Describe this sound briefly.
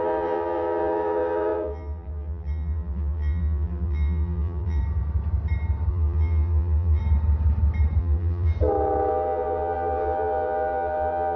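Norfolk Southern light engine move of four diesel-electric locomotives, led by AC44C6M 4288, passing close by while the lead locomotive sounds its multi-chime air horn in a salute.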